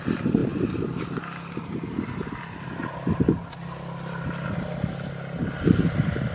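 Wind rumbling on the microphone in irregular gusts. Through the middle a steady low drone of a distant motor is heard.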